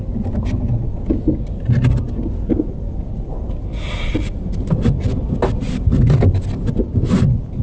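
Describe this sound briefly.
Hands handling a twin-tub washing machine's rubber drain-valve plug and spring and wiping them with a cloth: scattered clicks, scrapes and rubbing.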